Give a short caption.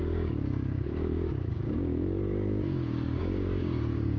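Single-cylinder four-stroke engine of a GPX FSE250E dual-sport motorcycle being ridden, its pitch rising and falling over and over as the throttle opens and closes, with occasional rattles and knocks from the bike.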